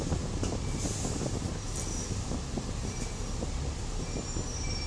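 Ride noise inside an Alexander Dennis Enviro500 double-decker bus moving slowly: a steady low engine rumble with continual rattling of the body and fittings, and a few brief thin high squeals.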